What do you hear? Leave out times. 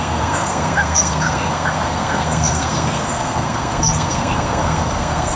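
Marsh ambience of wild birds chirping and calling.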